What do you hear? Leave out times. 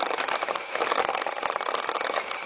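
Axial AX10 radio-controlled crawler's electric motor and geartrain whining steadily as it pushes snow with its plow blade, with a dense crackle underneath.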